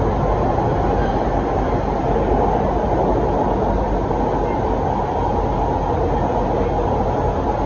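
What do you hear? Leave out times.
SMRT Siemens C651 metro train running at speed, heard from inside the passenger car: a steady rumble of wheels on rail and the train's running gear.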